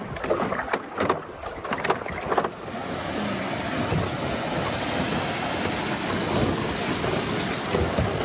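Steady rushing of river water around a wooden raft. A few brief voices and knocks sound in the first three seconds, then only the even water noise remains.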